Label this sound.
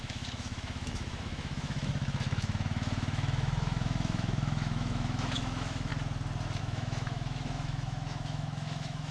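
motorcycle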